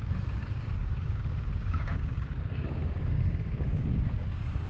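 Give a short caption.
Single-cylinder KTM Adventure motorcycle engines idling steadily.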